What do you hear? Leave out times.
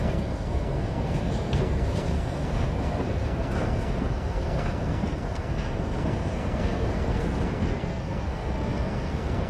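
Empty container flat wagons of a freight train rolling past close by, with a steady heavy rumble and the clatter of wheels over rail joints.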